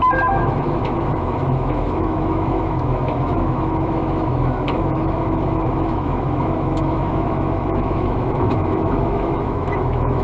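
Acco refuse truck running, heard from inside the cab, a steady drone with a hum that comes and goes while the bin-lift joystick is worked. A short beep sounds about half a second in.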